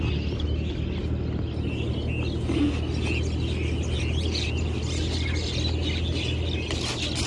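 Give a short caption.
Birds chirping in the background over a steady low rumble, with scattered scraping and clicking as soil is scraped away by hand and tool.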